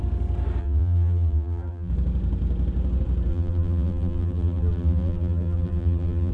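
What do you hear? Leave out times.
ATV engine running under varying throttle as the quad is ridden up a rough dirt trail, heard from an onboard camera.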